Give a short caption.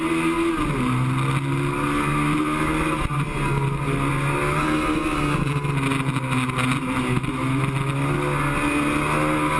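Sport motorcycle engine at high revs on a race track, heard close up from an onboard camera mounted on the bike. Its pitch climbs as the bike accelerates and drops back several times as it slows for the corners.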